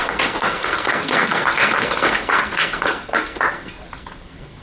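An audience applauding. The clapping fades out about four seconds in.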